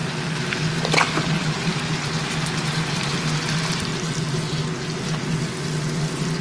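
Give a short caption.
Onions and a minced mixture sizzling in a frying pan while a wooden spoon stirs them, with a steady low hum underneath.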